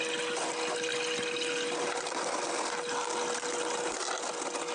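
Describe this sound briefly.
Sped-up sound of plastic drip tubing and fittings being handled and pushed together: a dense, fast crackle and clatter over a steady hum.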